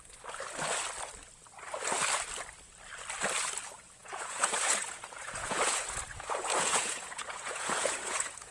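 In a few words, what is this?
wading footsteps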